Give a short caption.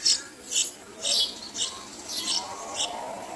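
Nestlings begging from the nest: about a dozen short, thin, high-pitched chirps at irregular intervals, with mouths gaping for food.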